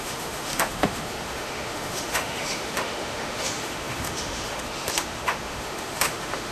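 Goat browsing leaves through a wire-mesh fence: irregular sharp snaps and rustles as the leaves are torn off, over a steady background hiss.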